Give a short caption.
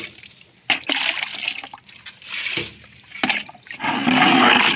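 Water being poured out from a bucket onto potted plants and the paving in about four separate bursts.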